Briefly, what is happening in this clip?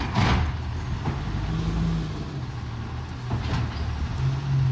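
Autocar ACX garbage truck's engine running while the truck stands, its pitch rising briefly a couple of times.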